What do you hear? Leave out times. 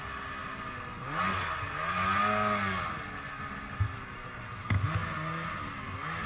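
Polaris snowmobile engine revving up and down as the sled is worked through deep powder between trees.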